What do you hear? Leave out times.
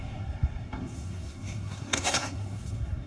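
Small wooden-handled metal trowel scraping through gravelly red soil and sand on a concrete floor while mixing potting soil.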